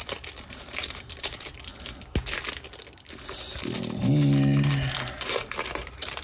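Foil trading-card pack wrapper being torn open and crinkled by hand, with irregular crackles and small snaps. About four and a half seconds in, a man gives a short low hum that lasts about a second.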